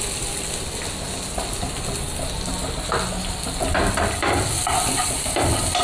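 Boiled sweet corn kernels sizzling in melted butter in a nonstick frying pan, with a steady hiss. From about three seconds in, a wooden spatula stirs the kernels across the pan in quick, irregular scraping strokes.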